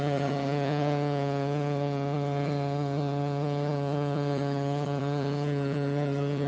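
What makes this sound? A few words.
hum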